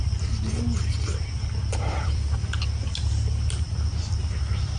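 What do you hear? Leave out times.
Mouth sounds of eating roast chicken by hand.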